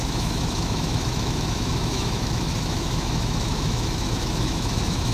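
Large diesel bus engine idling close by, a steady low drone with no revving.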